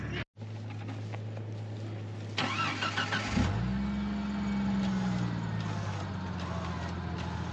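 A vehicle engine cranks for about a second, catches about three seconds in and revs up, then eases back toward a steady idle, over the hum of an engine already running.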